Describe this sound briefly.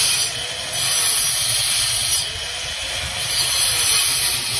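Corded angle grinder cutting into a cement-plastered wall: a steady, hissing high whine.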